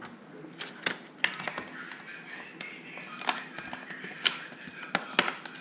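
Doll-box packaging being handled and opened: scattered light clicks and taps of plastic and cardboard. Near the end a steady low tone starts and slowly rises in pitch.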